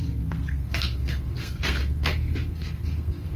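Tarot cards being shuffled by hand: an irregular string of faint, soft card snaps and rustles, about two or three a second, the first the loudest.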